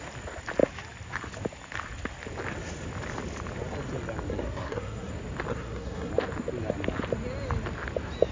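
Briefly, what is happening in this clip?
Footsteps of several people walking on an outdoor path: a steady run of irregular crunching steps.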